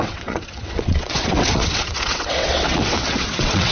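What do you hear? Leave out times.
Packing sheets and a cardboard box crinkling and rustling as flat-packed wooden chicken-coop panels are pulled out, with the panels knocking and clattering against each other.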